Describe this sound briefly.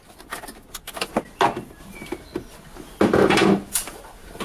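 Sped-up workshop sound of hand tools tightening the water pump bolts: a rapid scatter of small clicks and taps.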